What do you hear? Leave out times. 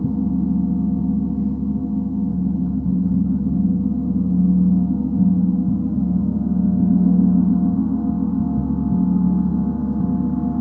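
Gong sounding in a sustained, swelling wash of overlapping tones, strongest low down, with a slow pulsing beat and no separate strikes standing out.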